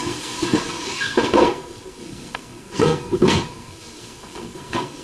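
Side panel of a Cooler Master Storm Scout PC case being unlatched and pulled off: soft scraping and several clunks, the loudest two knocks about halfway through.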